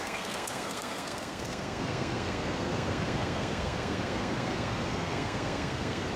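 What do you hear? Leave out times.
Steady rain, with the rumble of a Kurobe Gorge Railway narrow-gauge work train fading away as it goes into a tunnel.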